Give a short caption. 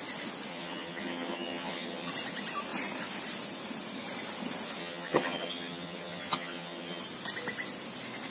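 Tropical forest ambience: a steady high-pitched drone of insects, with scattered short bird chirps. A few sharp clicks stand out.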